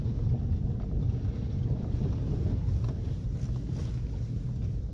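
Vehicle driving slowly over a rough dirt track: a steady low rumble of engine and tyres, with some wind noise on the microphone.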